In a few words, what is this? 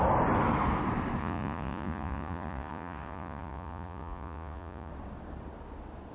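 vehicle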